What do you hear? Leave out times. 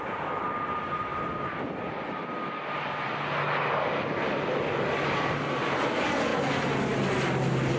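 Loganair ATR twin-turboprop climbing out after takeoff: steady propeller drone that grows louder and sweeps in pitch as it passes overhead.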